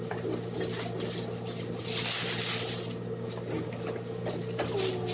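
Rustling and handling noise with a few light knocks, loudest about one and a half to two and a half seconds in, over a steady low hum.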